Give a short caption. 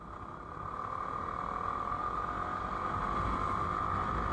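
Yamaha R15 V4 motorcycle's 155 cc single-cylinder engine running as it rides along the road, with wind rushing over the microphone.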